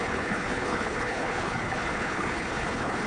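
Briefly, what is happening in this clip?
Cummins 8.3-litre compressed-natural-gas engine of a Freightliner FL80 truck idling steadily, heard close up in the open engine bay, with a steady tone running over the idle.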